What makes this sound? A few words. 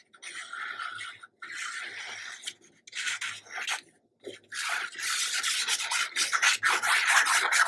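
glue bottle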